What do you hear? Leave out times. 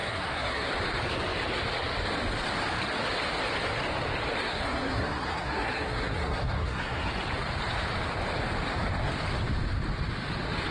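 Whitewater rapids rushing and breaking around a kayak's hull, heard from the cockpit at water level as a loud, steady roar of churning water. Gusts of wind buffet the microphone underneath.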